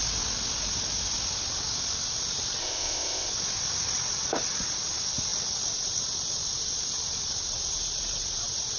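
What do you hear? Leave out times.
A large 1095 carbon-steel camp chopper knife chopping into green wood.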